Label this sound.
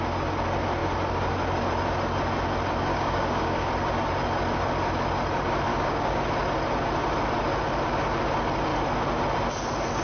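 diesel locomotive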